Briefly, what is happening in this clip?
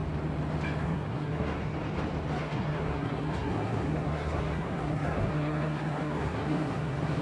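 Bulldozer's diesel engine running steadily, a constant low hum over an even rushing noise.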